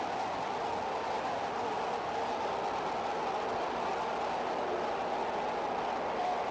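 Stadium crowd noise: a steady, dense wash of many voices with no breaks, heard through a dull-sounding old television broadcast recording.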